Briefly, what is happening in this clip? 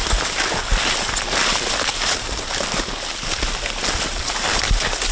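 Several people walking through dry grass: irregular crunching footsteps and rustling stalks, with wind rumbling on the microphone.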